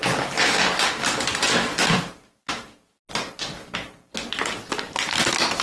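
Crinkling and rustling of a plastic snack pouch of sour gummy candies as it is pulled out and handled. It comes in spurts and grows busier near the end.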